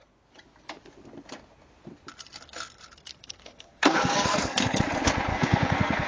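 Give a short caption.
A few faint clicks and rattles.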